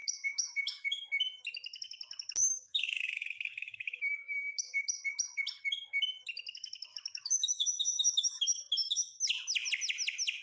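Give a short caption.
White-rumped shama (murai batu) singing.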